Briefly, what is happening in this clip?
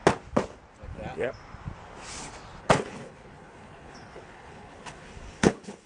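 Packed cardboard shipping box dropped about a metre onto a concrete patio again and again.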